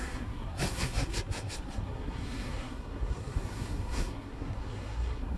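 Honda motorcycle engine idling steadily in slow traffic. Two short hisses and a quick run of about seven sharp clicks, a second and a half to one and a half seconds in, sit over it.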